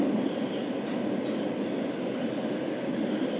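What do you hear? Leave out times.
Interior running sound of a Tokyo Metro Marunouchi Line 02 series car with PMSM traction motors, under way between stations: a steady rumble of wheels on rail.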